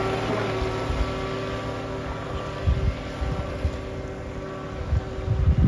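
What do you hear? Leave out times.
Motor of a radio-controlled model runabout driving it across a pond, with water rushing off the hull.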